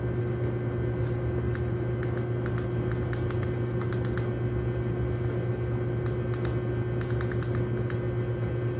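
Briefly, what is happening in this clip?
Rat gnawing and chewing hard rodenticide bait pellets.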